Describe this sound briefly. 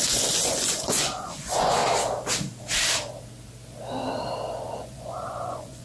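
A person breathing audibly close to the microphone in irregular puffs.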